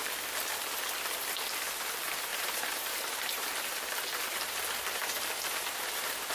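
Steady hiss of falling rain with scattered light drop ticks.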